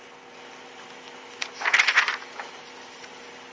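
Steady low hum of the meeting room, with a brief rustle about one and a half seconds in.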